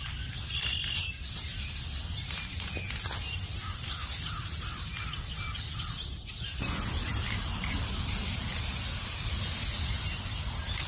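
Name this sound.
spray can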